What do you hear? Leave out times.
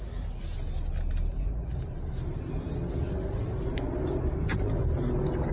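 2020 Ford Explorer ST's twin-turbo V6 running as the SUV pulls away.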